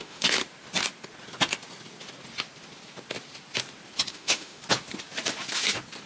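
Staples being pried out of the underside of an upholstered chair seat with a thin metal tool, and the black dust-cover fabric pulled loose. The result is a run of irregular sharp clicks and snaps, the loudest about half a second in, at one second, and near the end.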